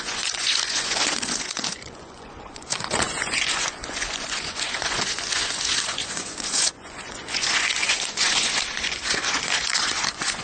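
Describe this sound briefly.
Thin, papery birch bark being peeled and torn from the trunk by hand, with dry crackling and crinkling as the strips come away and are bunched in the hand.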